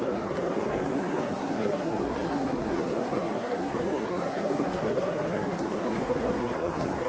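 Domestic cat purring close to the microphone while being stroked: a loud, steady rumble that swells and eases with each breath.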